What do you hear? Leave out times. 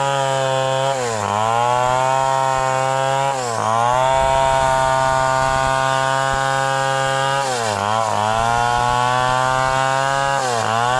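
Two-stroke Stihl chainsaw running at high revs while cutting into a wooden log.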